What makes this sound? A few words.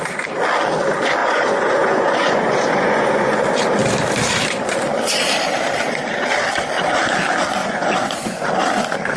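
skateboard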